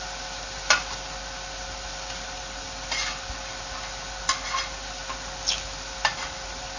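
Gram-flour fritters sizzling in shallow oil on a flat tawa griddle, with metal tongs clicking and scraping against the griddle several times as they are turned.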